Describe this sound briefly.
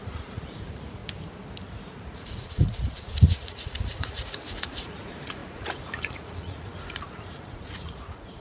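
Toothbrush bristles scrubbing a small aluminum cap in quick scratchy strokes, loosening dirt after an oxalic acid soak.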